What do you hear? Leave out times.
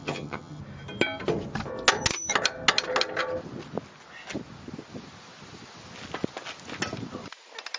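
Hand tools working on steel truck suspension parts: irregular bursts of metallic clicks, clanks and scraping as bolts are worked loose.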